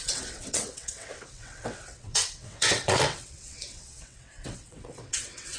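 Shrink-wrapped cardboard box being handled: scattered crinkles and light taps, with one louder knock about two and a half seconds in as the box is set down flat.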